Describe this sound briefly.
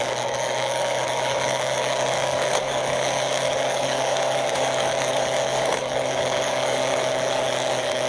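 Motorcycle engine running steadily as the bike rides along, picked up close by the camera mounted on the motorcycle.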